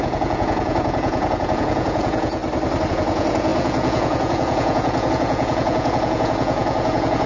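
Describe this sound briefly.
Kawasaki KLR650 single-cylinder engine running under way, mixed with wind rushing over a phone microphone on the handlebar; a steady drone.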